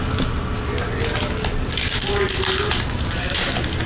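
Foil wrapper of a Topps Stadium Club baseball card pack crinkling and tearing as it is ripped open by hand, with the cards inside handled, in a few short crackles.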